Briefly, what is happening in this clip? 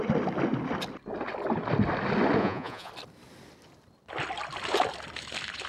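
Water sloshing and splashing around a hooked northern pike at the surface, in several loud stretches that cut off abruptly.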